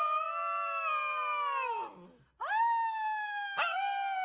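Husky puppy howling: long, high-pitched howls that slowly fall in pitch and tail off. One howl ends about one and a half seconds in, and a new one starts half a second later with a quick upward swoop.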